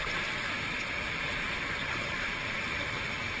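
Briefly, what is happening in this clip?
Steady rush of creek whitewater flowing over rocks.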